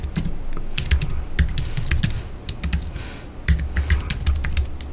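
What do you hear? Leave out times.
Computer keyboard typing: runs of quick keystrokes.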